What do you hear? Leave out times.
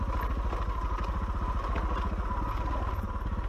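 Dirt bike engine running steadily under throttle while riding over a rocky trail, with frequent knocks and clatter from the bike bouncing over stones.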